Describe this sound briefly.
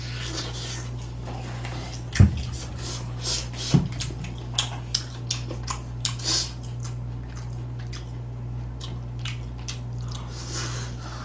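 Close-up eating of crispy fried chicken: crunchy bites, crackles and chewing over a steady low hum.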